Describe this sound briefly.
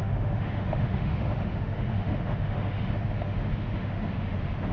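Toyota Tundra TRD Pro pickup driving slowly on a gravel road: a steady low rumble of engine and tyres on gravel, with wind on the microphone and a few scattered small ticks.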